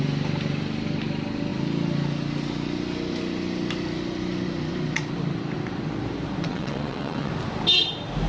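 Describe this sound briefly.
Yamaha Vixion's single-cylinder fuel-injected engine idling steadily, running again now that the ECU connector pin that had lost contact has been resoldered and its ignition restored.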